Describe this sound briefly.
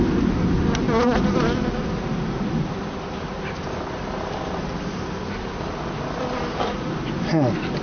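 Honeybees buzzing around an opened hive as a comb frame is lifted out.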